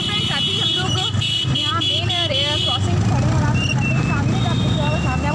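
Small road vehicles' engines running close by, with a vehicle horn held for about three seconds at the start and a shorter horn tone a little later, over background voices.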